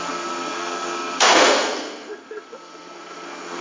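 A single pistol shot about one and a half seconds in, sharp and loud, its echo dying away quickly in the enclosed indoor range. A steady ventilation hum with a thin whistling tone runs under it.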